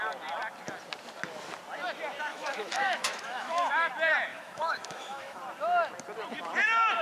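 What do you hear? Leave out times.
Voices shouting across an outdoor soccer field as players and the sideline call out during play.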